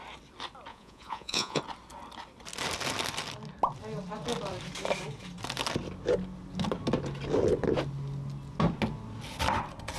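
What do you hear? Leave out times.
Kitchen knife chopping an onion on a wooden cutting board.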